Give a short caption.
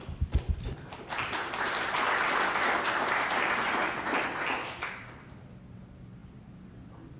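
A few low thumps.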